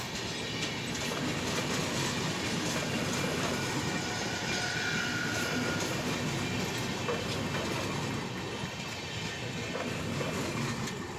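Passenger coaches of the Shramjeevi Express passing close by on the rails: a steady rumble of wheels on track with clickety-clack over the rail joints. The noise begins to fade near the end as the last coach goes by.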